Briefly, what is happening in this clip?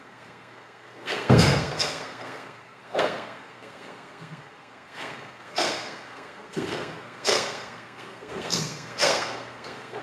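Karate kata performed barefoot on a wooden dojo floor: a steady run of sharp snaps from the cotton gi and strikes, with several heavier foot stamps thudding into the boards, echoing in the hall.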